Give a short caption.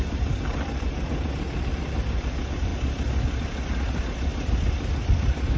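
Low, steady engine rumble with no distinct events.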